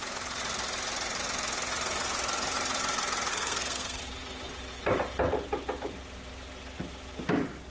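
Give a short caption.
2017 Kia Morning's engine idling with the bonnet open, a steady hum and hiss.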